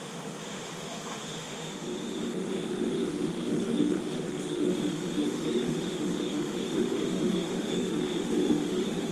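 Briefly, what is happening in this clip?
Rain falling, under a steady, evenly pulsing high trill of chirping insects.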